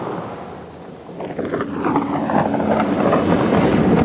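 Saab 9-5 wagon driving fast on a dirt road: rushing wind and road noise that dip about a second in and build again, with a falling whoosh and a steady engine note coming in.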